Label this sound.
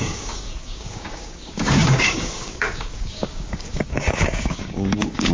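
motorcycle kick-start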